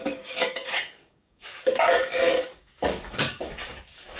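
A metal spoon scraping and clinking against metal cookware in quick, irregular strokes, with a brief ringing tone about two seconds in.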